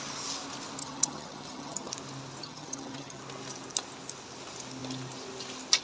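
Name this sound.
street ambience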